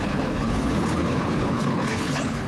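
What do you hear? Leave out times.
An automated side-loading garbage truck runs its engine while the hydraulic arm grabs a wheelie bin and lifts it up to the hopper.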